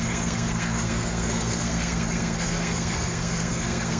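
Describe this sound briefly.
A steady low hum with several pitches stacked on it, over a faint steady high chirring.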